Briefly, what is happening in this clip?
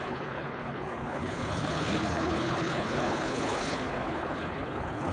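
Full-size monster truck's supercharged V8 revving hard over and over. The engine note climbs and falls in repeated surges as the truck pulls wheelies and turns around the arena.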